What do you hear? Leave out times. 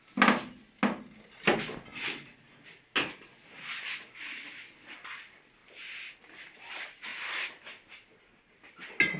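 Irregular knocks and short scrapes of wood and a long bar as old wooden framing is pried and pulled loose, with a few sharp knocks standing out.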